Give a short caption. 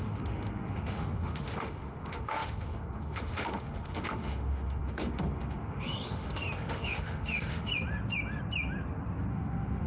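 Small birds chirping in runs of short, quick rising notes, repeated several times, over a low steady rumble, with a few sharp clicks.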